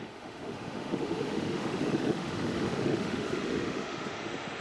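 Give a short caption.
Ocean surf breaking and washing up the beach, with wind blowing on the microphone.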